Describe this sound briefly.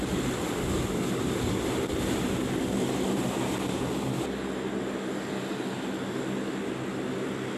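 Four-engine C-130-type turboprop running, a steady propeller and engine drone with several steady tones.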